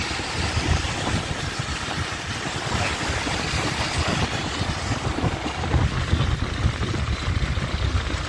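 Continuous street traffic of many motorbikes on a wet road, heard from a moving motorbike, with wind buffeting the microphone in uneven low gusts.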